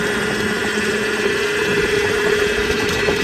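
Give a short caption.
Electric motor of a Volcon Grunt off-road motorcycle giving a steady whine under load on a steep gravel climb, over tyre and drive-chain noise, with chain slap that can get pretty loud.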